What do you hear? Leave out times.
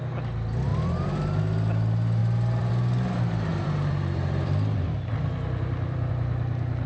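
Pierce ladder fire truck's siren wailing.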